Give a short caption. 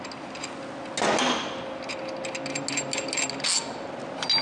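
Light metal clicks and clinks of a steel bearing puller being unbolted by hand and lifted off a CV joint.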